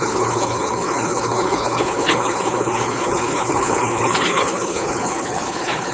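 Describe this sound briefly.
Diesel engines of a JCB 3DX backhoe loader and a Mahindra 475 DI tractor running steadily while the backhoe loads soil, giving an even drone with a few faint knocks.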